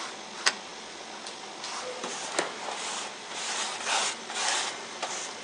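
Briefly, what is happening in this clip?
Paintbrush strokes spreading wet paint across the paper pages of an open book.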